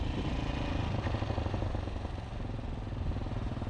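Italika DM150 motorcycle's single-cylinder four-stroke engine running steadily under way, dropping slightly in level about halfway through.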